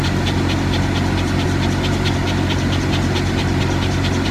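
Small shaggy dog panting rapidly and evenly, over the steady low rumble of car road noise inside the cabin.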